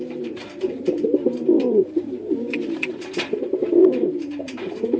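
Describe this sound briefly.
Domestic pigeon cooing over and over, a fast run of rolling, overlapping coos from a bird circling and bowing in display and squaring up to a hand. Frequent sharp clicks and taps sound through the cooing as it scuffles against the hand.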